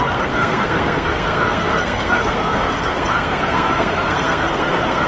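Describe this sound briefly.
Distant waterfowl calling over the water in a continuous, wavering chatter, over a steady outdoor hiss.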